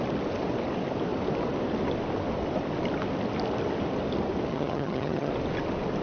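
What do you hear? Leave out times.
Shallow river running over rocks: a steady rush of water, fuller in the low and middle range than hissing.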